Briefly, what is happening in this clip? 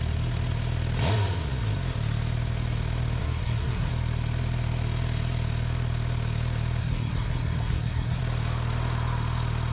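2019 Suzuki GSX-R750's inline-four engine idling steadily.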